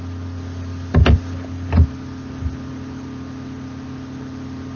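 A few sharp clicks over a steady low hum: two in quick succession about a second in, a third about a second later and a fainter one soon after.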